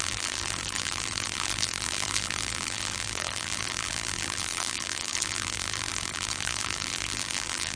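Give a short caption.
Water trickling and bubbling steadily in a shallow fish tub fed by a thin tube, over a low steady hum.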